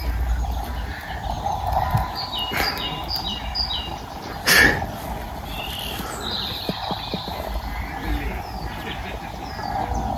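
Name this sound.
bird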